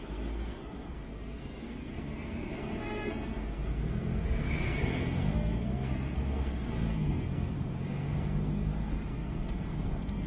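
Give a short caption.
Car engine and road noise.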